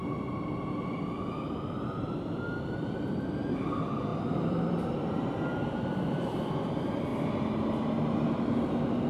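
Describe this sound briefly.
Madrid Metro 8000-series train heard from inside the car as it pulls away and gathers speed.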